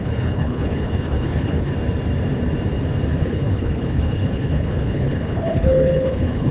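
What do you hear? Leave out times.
Interior running noise of a Mumbai Metro MRS-1 train (Hitachi SiC inverter, PMSM traction motors) under way between stations: a steady rumble with a thin, steady high tone.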